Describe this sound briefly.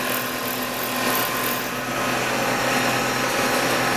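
Caselli shovel-handle and rod shaping machine started up.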